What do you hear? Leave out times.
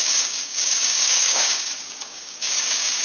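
Plastic wrap crinkling and rustling as it is pulled off a styrofoam packing box.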